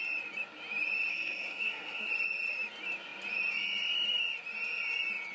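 Several whistles blown by demonstrators, shrill overlapping blasts about once a second.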